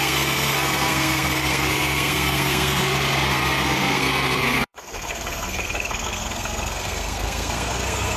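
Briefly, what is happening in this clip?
Heavy farm-machine engines of tractors and a sugarcane harvester running steadily.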